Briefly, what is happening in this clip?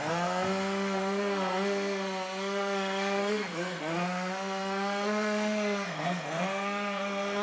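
Husqvarna 372XP two-stroke chainsaw running at full throttle while cutting into a large log.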